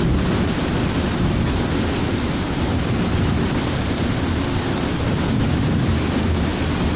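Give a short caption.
Steady rain falling, with low rumbling of thunder underneath.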